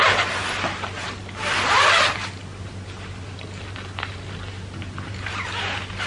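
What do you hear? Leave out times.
A belt being pulled out through the belt loops of denim jeans: a few rasping, zipper-like slides.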